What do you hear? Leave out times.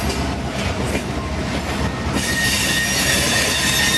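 Freight cars rolling slowly past behind a Norfolk Southern GP38-2 switcher, over a steady low rumble. Their steel wheels squeal on and off against the rail many times.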